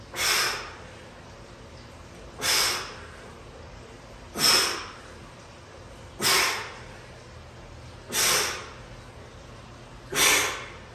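A man's sharp, forceful exhales of exertion, six in all, about one every two seconds, one with each rep of a stability-ball rollout.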